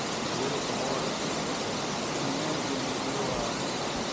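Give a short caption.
Waterfall pouring into a pool: a steady rushing noise.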